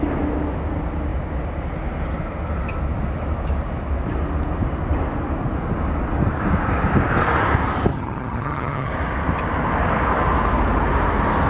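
Steady outdoor rumble and hiss over a rail yard, swelling a little about seven seconds in, with a few faint clicks, then cutting off suddenly near the end.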